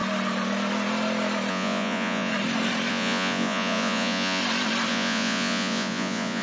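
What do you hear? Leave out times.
Small petrol engine of a single-wheel power weeder running steadily under load as it tills the soil between crop rows.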